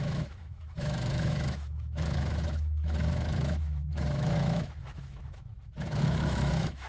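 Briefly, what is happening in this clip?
Industrial sewing machine stitching a listing strip onto vinyl upholstery, running in about a dozen short runs with pauses between as the material is fed and repositioned.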